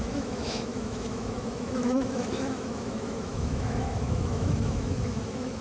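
Steady hum of many honey bees buzzing around an open, crowded hive. A short, louder sound breaks in briefly about two seconds in.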